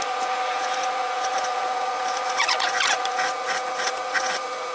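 Industrial sewing machine's motor humming steadily while a mink coat is worked under the presser foot. About halfway through comes a short cluster of sharp scraping clicks, then a few scattered clicks.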